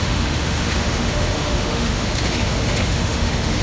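Pink RV/marine antifreeze poured from a plastic gallon jug into an open coolant hose of a V8 inboard boat engine: a faint, steady pouring trickle. This is the block being filled with antifreeze to winterize it.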